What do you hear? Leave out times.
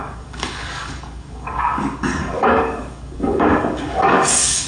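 Glass jar of homemade almond milk handled on a kitchen countertop.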